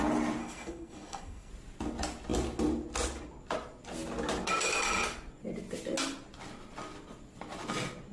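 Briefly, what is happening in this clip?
Plastic jars, lids and blade bases of a bullet mixer grinder clicking and knocking against each other and the table as they are handled, with a jar twisted onto the motor base; irregular clatter with louder knocks in several clusters. The motor is not running.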